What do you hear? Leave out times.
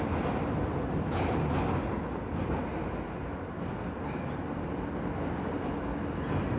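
R160 subway car running at speed, heard from inside: a steady rumble of steel wheels on rail, with a few sharp clicks over rail joints.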